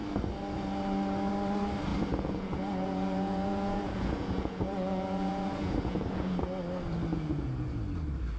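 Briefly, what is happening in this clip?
Yamaha FZ1's inline-four engine held at mid-to-high revs while riding, the throttle repeatedly snapped shut and cracked open again, with a bang each time the power comes back in. The rider suspects the bang is a by-product of the fuel injection cutting the injectors completely on closed throttle.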